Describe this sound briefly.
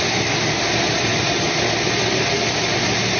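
Band sawmill running, its blade sawing lengthwise through a teak log with a steady mechanical noise.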